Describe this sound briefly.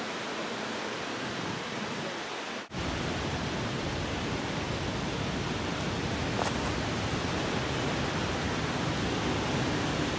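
Steady outdoor hiss.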